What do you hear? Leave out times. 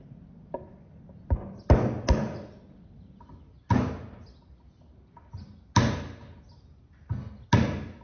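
Sharp knocks, about a dozen at uneven intervals, some in quick twos and threes, each ringing out briefly.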